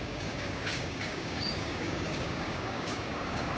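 A car driving along a street toward the listener, its engine and tyres making a steady rumbling noise over street ambience, with a couple of faint clicks a little over half a second in.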